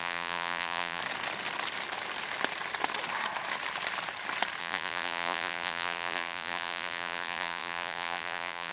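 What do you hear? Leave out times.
Rain pattering on the Dyneema fabric of a Hyperlite Mountain Gear UltaMid 2 pyramid shelter, heard from inside.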